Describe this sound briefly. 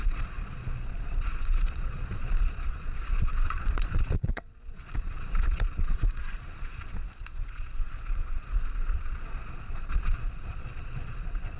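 Mountain bike running fast down a rough dirt trail: a continuous rumble and rattle of tyres and frame over the bumps, with wind buffeting the microphone. A few sharp knocks mark harder hits along the way.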